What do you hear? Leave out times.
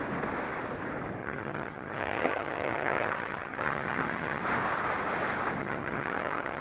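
Skis sliding and scraping over chunked-up spring snow: a continuous rough rushing hiss that rises and falls a little through the turns, with a few sharp clicks, and wind on the helmet camera's microphone.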